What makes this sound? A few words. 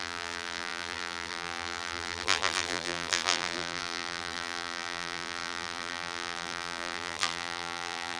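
tractor engine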